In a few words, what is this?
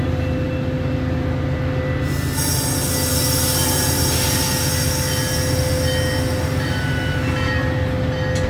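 commuter train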